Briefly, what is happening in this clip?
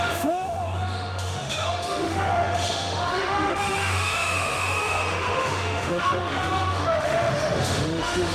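Basketball dribbling and bouncing on a hardwood gym floor during live play, with players' shouts and spectators' voices ringing in a large hall.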